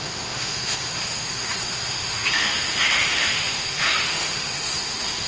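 Forest insects droning steadily on two high pitches, with a few short, soft rustling hisses around the middle.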